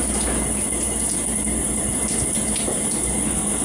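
Water running steadily from a tap into a sink, with a few faint clicks of scissors snipping.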